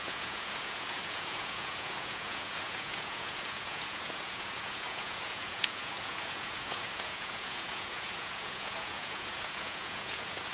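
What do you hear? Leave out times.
Steady rain falling, an even hiss of many drops.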